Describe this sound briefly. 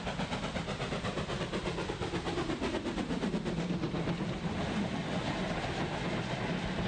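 Ivatt Class 2MT 2-6-2T steam tank engine No. 41312 working a goods train.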